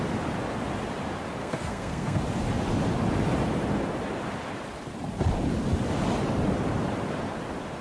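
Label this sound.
ocean waves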